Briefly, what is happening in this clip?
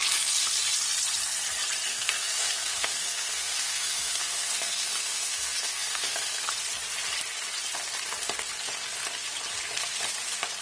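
Whole snapper frying in a pan of hot vegetable oil.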